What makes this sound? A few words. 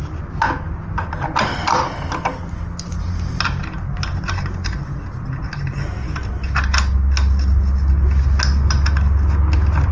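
metal parts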